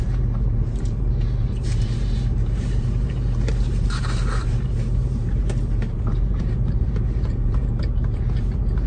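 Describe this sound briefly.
Steady low hum of a car cabin.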